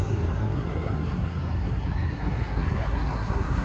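Cars driving past at close range: a steady low rumble of road traffic, with an engine hum during the first second.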